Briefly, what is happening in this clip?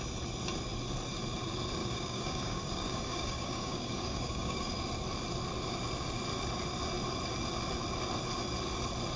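Bernzomatic hand torch burning with a steady hiss, heating a copper pipe cap for sweat-soldering.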